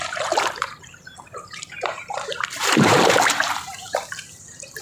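Wet nylon fishing net being hauled hand over hand out of the water, with water dripping and splattering off it and one louder splash about three seconds in.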